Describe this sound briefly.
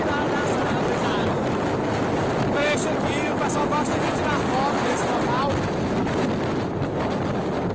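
Strong wind rushing over the microphone of a camera held above the roof of a moving Chevrolet D20 pickup, with the truck's engine and road noise running underneath. Loud and steady throughout.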